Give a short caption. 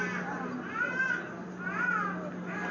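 Ferry's engine running with a steady low hum under an even wash of noise.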